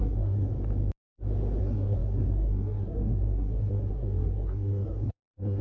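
Steady low drone of a ferry's diesel engines with the rush of wind and water across the deck. It cuts to silence for a moment twice, about a second in and again near the end.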